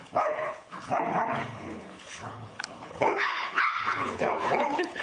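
Seven-week-old Barbet puppies barking during rough play: a string of short barks in bursts, about one every second.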